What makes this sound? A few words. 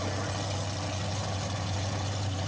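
car engine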